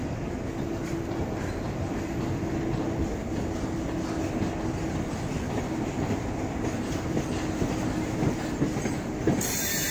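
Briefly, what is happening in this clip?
Passenger train coaches running, heard from an open coach door: a steady rumble with wheels clicking over rail joints and points.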